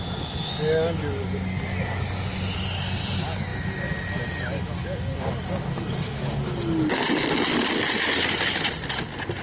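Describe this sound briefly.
Electric ducted fan of an RC jet (80 mm 12-blade fan on an inrunner brushless motor) whining in flight, its high tone stepping up and down as the throttle changes.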